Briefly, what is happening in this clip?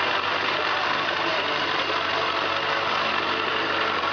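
Kawasaki Voyager XII 1200's liquid-cooled inline-four engine idling steadily.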